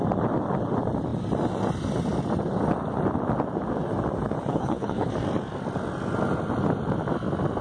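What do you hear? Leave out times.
Steady wind buffeting on the microphone of a camera carried on a moving vehicle, with road noise underneath.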